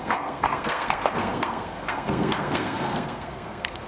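Steel pickup tailgate of a 1981 Ford F100 being unlatched and lowered: metal clicks and rattles from the latch, then a heavier clatter a little after two seconds in as it drops open.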